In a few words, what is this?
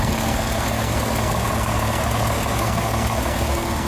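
truck engine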